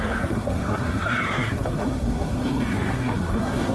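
Crows cawing faintly, three short calls spread over a few seconds.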